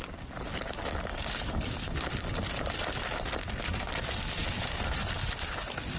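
Mountain bike rolling downhill over a rough, stony trail: tyres crackling and rattling over loose stones in a steady run of small clicks, over a low rumble of wind on the microphone.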